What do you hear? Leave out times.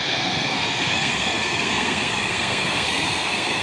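Water pouring down a dam's concrete spillway and churning into the river below: a steady rushing noise.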